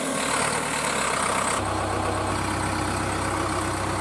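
Heavy engine running steadily, in the manner of a tractor engine, with its sound changing abruptly about two seconds in.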